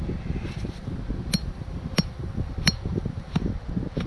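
A metal hand tool clinking sharply four times, about 0.7 s apart, while dirt is dug out for a trap set, over a steady rumble of wind on the microphone.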